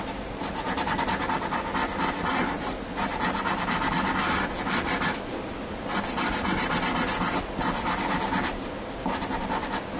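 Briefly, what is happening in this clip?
Pencil sketching on paper.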